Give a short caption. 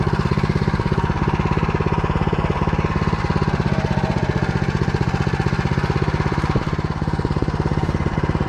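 Motor Sich walk-behind tractor's engine running steadily under load while pulling a reversible plough.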